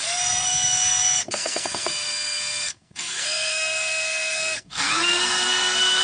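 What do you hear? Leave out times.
Hilti cordless drill-driver backing screws out of a plastic impact-driver housing in short runs. There are about four bursts, each winding up to a steady whine.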